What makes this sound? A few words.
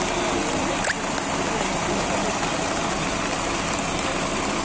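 rain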